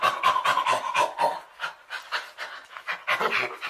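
Apelike creature vocalisation built from primate calls: rapid, breathy panting grunts at about six a second, with a held pitched note through the first second and a half.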